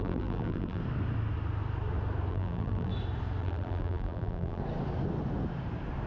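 Honda SH 150 scooter's single-cylinder four-stroke engine running steadily under way, with road noise.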